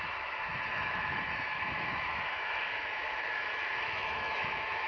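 Ilyushin Il-76's four turbofan engines running with a steady high whine over a wide rush of jet noise.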